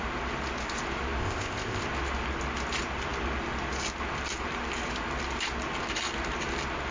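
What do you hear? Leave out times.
Thin paper wrapper being peeled and crinkled off a solid shampoo bar by hand: irregular sharp crackles over a steady background hiss.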